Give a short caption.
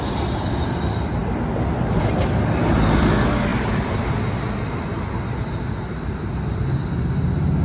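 An electric streetcar running along street-running track amid passing car traffic, a steady mix of rail and road noise.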